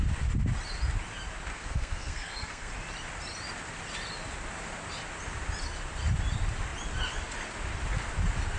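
Small birds chirping on and off, with gusts of wind buffeting the microphone in low rumbles at the start, about six seconds in and near the end.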